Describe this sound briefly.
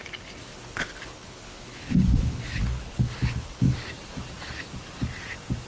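Rubber grooming brush drawn through a cat's fur.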